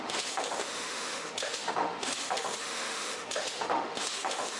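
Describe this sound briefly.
Automatic syringe labeling machine running: a steady mechanical clatter from the conveyor and labeling head.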